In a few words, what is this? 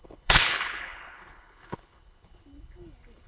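gunshot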